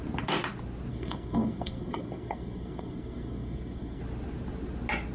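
Hard plastic clicks and knocks of a vintage Lucite box purse and its brass clasp being handled and its hinged lid opened: several sharp clicks, the loudest cluster about half a second in, a few lighter ones around one and a half to two and a half seconds in, and one more click near the end.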